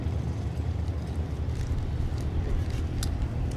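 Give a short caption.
P-51 Mustangs' Packard Merlin V-12 engines running at low taxi power, a steady low drone.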